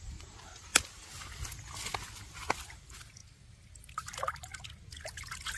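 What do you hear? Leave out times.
Water splashing and sloshing.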